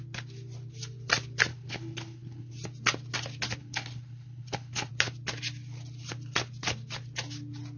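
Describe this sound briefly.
A Baroque Tarot deck being hand-shuffled.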